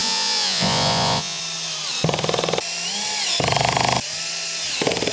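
Cordless drill/driver driving screw dowels into particleboard panels. The motor whine dips in pitch under load and alternates several times with a rapid clicking, the clutch slipping as each dowel seats.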